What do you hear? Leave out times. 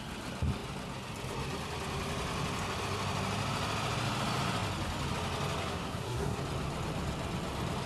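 Cadillac engine running at low road speed, with steady tyre and wind noise, heard from inside the cabin.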